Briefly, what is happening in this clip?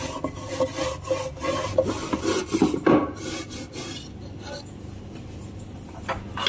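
Ceramic storage jars knocking and clinking as they are handled on a wooden spice rack.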